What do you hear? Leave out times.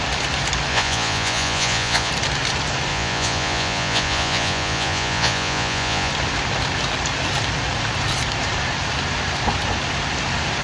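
Steady rain: a constant hiss with many scattered sharp ticks of individual drops, over a low steady hum.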